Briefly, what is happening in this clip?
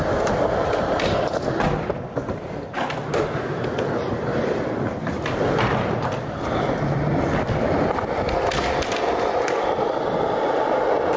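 Skateboard wheels rolling steadily on a smooth hard floor, broken by many sharp clacks of the board popping, landing and slapping down.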